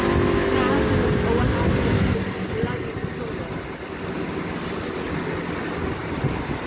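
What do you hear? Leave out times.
Road traffic.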